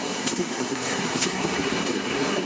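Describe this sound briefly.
NJ Transit commuter train rolling past on the rails.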